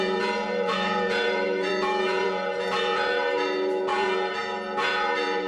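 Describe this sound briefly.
Church bells ringing in a steady peal.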